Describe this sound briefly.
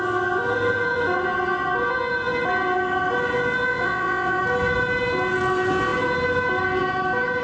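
Dutch emergency-vehicle two-tone sirens alternating between a high and a low pitch as police cars pass at speed.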